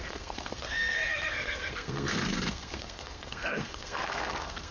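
Horse neighing, a quavering whinny about a second in, followed by a short loud noisy blast and a brief falling call, with hooves clip-clopping.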